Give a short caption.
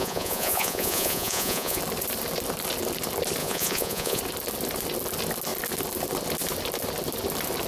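Liquid bubbling in a pot over a wood fire that crackles with frequent sharp pops.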